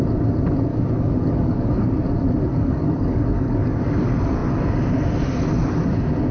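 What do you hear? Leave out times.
Steady, loud low rumble of wind and road noise while riding a bicycle.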